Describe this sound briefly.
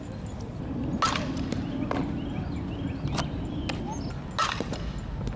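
Series of sharp knocks from softballs being hit and caught during infield fielding drills, about six in all, over an outdoor background.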